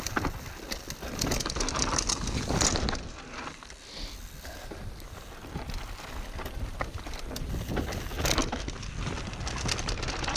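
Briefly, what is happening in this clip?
Commencal Meta V4 mountain bike riding fast down a dirt forest singletrack.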